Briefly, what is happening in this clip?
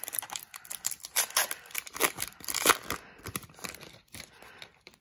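Foil trading-card pack crinkling and being torn open by hand.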